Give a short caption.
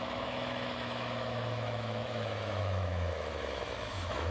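Mack semi tractor's diesel engine working hard under load while it drags a truck-pull sled.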